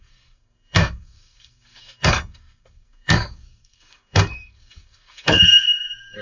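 Mallet striking the steel ring gear of a Ford Fiesta ST differential to drive it off the carrier: seven blows about a second apart. The sixth blow leaves a metallic ringing tone for about a second.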